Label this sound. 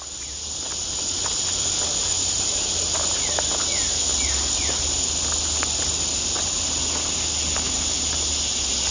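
insects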